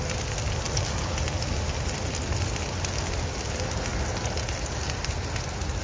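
A pound-and-a-half ground-beef patty sizzling on a hot flat-top griddle: a steady hiss with scattered small pops of spattering fat.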